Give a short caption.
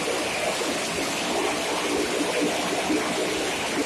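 Car and motorcycle engines running continuously as they circle the vertical wooden wall of a well-of-death drum, with the noise echoing inside the drum. The result is a loud, steady din without let-up, with a low engine hum running through it.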